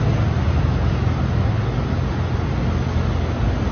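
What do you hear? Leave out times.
Street traffic.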